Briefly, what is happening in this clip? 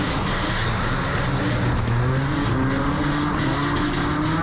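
Drift car engine revving up and down repeatedly as it slides through the turns of a tandem drift on a wet track, heard from inside the windowless cabin, over a steady rush of tire and road noise.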